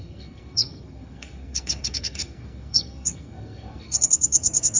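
Kolibri ninja sunbird singing: scattered sharp, high chirps and clicks, then near the end a fast, loud run of high notes, about ten a second.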